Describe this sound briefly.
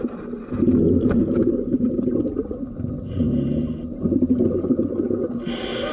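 Scuba diver breathing through a regulator underwater.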